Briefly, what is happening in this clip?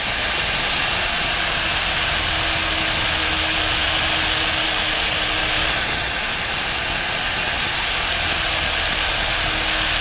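Small electric power tool running steadily with a loud abrasive hiss as a steel shear blade is resurfaced.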